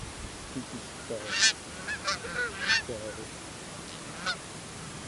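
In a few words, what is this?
goose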